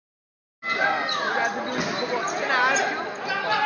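Silence, then about a second in the sound of a basketball game in a gym cuts in: a basketball bouncing on the hardwood court amid players' and spectators' shouts echoing in the hall.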